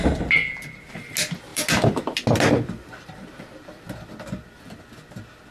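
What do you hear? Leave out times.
Ratcheting PVC pipe cutter clicking again and again as its handle is squeezed and released. Each squeeze advances the blade one tooth at a time through PVC pipe until the pipe is cut through. The clicks come irregularly.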